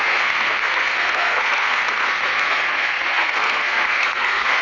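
Audience applauding steadily as a speaker finishes her talk.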